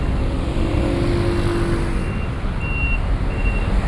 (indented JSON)
{
  "title": "Zhongshan S. Rd., Taipei City - soundwalk",
  "date": "2013-10-15 11:25:00",
  "description": "walking in the street, There are protest marches distant sound, Traffic Noise, Binaural recordings, Sony PCM D50 + Soundman OKM II",
  "latitude": "25.04",
  "longitude": "121.52",
  "altitude": "11",
  "timezone": "Asia/Taipei"
}